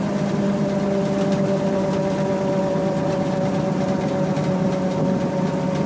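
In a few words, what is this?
truck engine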